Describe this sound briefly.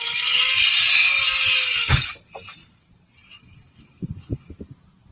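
Zipline trolley pulleys rolling along the cable.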